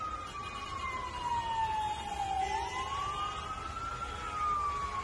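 Siren wailing slowly: its pitch falls over about three seconds, rises again, then falls once more, over steady background noise.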